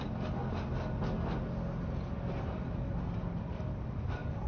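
A Blackpool electric tram running, with a steady low hum and a quick series of sharp clicks over the first second and a half, then one more click near the end.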